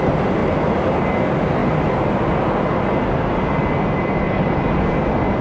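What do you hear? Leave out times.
Airbus A320's IAE V2500 jet engines running steadily on approach and landing, a dense roar with a faint high whine.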